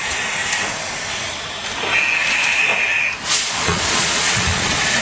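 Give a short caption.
Fire hose stream hitting a burning room, a steady hiss of water and steam.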